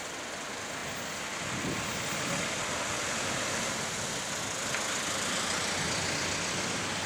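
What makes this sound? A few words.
traffic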